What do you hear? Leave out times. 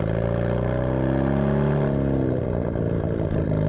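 Hyundai Veloster Turbo's turbocharged four-cylinder exhaust through a catless 3-inch downpipe and a 3-inch straight pipe with no mufflers or resonators, loud and raspy, its pitch climbing and falling again and again as the car accelerates and lets off at low speed. A few short sharp cracks come as the throttle closes, from a tune with added pops and bangs.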